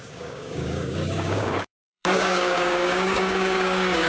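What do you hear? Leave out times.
Mercedes-AMG G63 6x6's twin-turbo V8 revving in uneven bursts as its wheels spin in loose sand.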